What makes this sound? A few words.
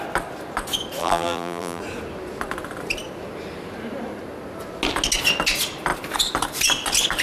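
table tennis ball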